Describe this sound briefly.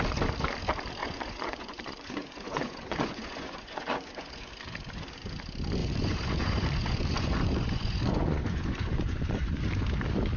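Orbea Oiz full-suspension mountain bike riding down a rocky dirt singletrack: tyres rolling over dirt and stones with the rattle and knocks of the bike, under a heavy rumble of wind on the microphone.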